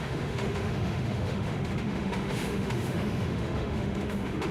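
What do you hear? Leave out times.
Freight train passing close by. Its locomotive horn gives a short blast.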